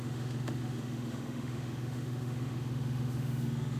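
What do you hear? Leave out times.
Car engine and road noise heard from inside the cabin while driving slowly.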